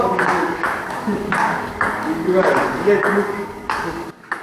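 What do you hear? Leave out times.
Table tennis rally.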